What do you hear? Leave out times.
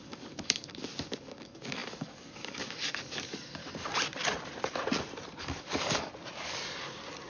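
A cardboard mailer box being opened by hand: irregular tearing, scraping and crinkling of the cardboard and its packaging.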